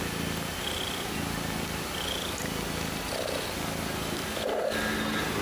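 Steady purring from a calico mother cat as she nurses her three-week-old kittens, with two brief squeaks about three and a half and five seconds in.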